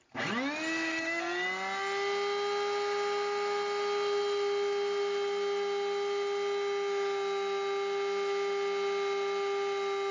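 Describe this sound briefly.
Small shop vac switched on.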